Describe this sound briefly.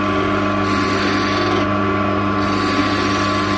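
Wood lathe running with a steady hum while a hand-held turning tool cuts the inside of a spinning linden (basswood) workpiece, giving several hissing scraping passes that start and stop.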